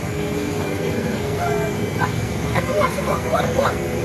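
A woman talking from about one and a half seconds in, over a steady low background rumble of engine noise.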